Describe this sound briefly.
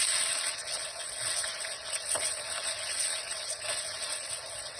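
Breaded Black Sea gobies frying in hot oil in a pan.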